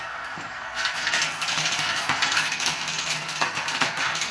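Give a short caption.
Marbles rattling and clicking down a plastic marble run's tubes and funnels.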